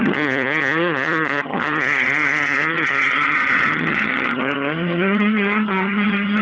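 Motocross dirt bike engine revving hard, its pitch rising and falling quickly with the throttle as it crosses the track's bumps and jumps, then settling into a steadier drone over the last couple of seconds.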